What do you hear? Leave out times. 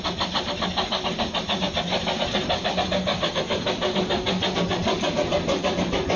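Small narrow-gauge steam locomotive approaching and passing at low speed, its exhaust chuffing in quick, even beats that grow louder as it draws near.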